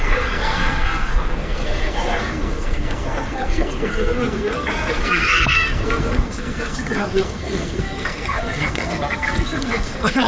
Nedělní rušné odpoledne na Skalce s oblíbeným bufetem. Skala je poutní místo nad Mníškem s barokním kostelíkem sv. Máří Magdaleny, bývalým klášterem, poustevnou a křížovou cestou, kam jezdí často výletnící z Prahy i z okolí. Kdysi tudy vedla Zlatá stezka, v zimě sem jezdí běžkaři z hřebenové červené trasy po hřebenech Brd. Z Řevnic sem vede historicky třetí nejstarší turistická značená cesta Klubu českých turistů v Čechách.